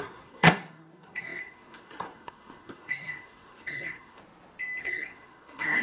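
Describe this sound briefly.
Emerson countertop microwave.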